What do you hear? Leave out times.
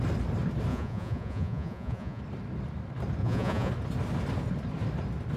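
Ride noise inside a Mercedes-Benz Citaro O530G articulated bus under way: a steady low rumble from the running gear and drivetrain.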